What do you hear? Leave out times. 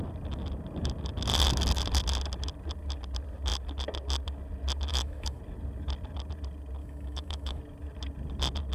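Bicycle rattling in quick clicks as it rolls over stone paving and cobblestones, over a steady rumble of wind on the microphone.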